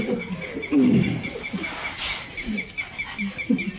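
A short vocal sound about a second in, then a few soft low sounds. Under it runs the steady fast chirping of an insect, about six chirps a second.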